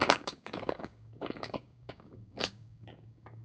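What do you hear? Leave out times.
A handbag being handled: a run of short, irregular rustling and crunching noises from its material, with a brief pause a little past the three-quarter mark.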